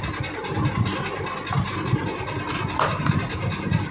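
Hard plastic planter pots being handled, scraping lightly against one another, with a couple of light knocks, one about three seconds in and one near the end.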